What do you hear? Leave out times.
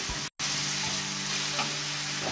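Chili spice paste frying in oil in a wok with a steady sizzle. A metal spatula scrapes and knocks against the pan several times as the paste is stirred.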